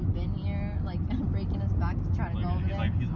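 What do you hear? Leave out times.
Steady low rumble of a van's engine and road noise heard from inside the moving cabin.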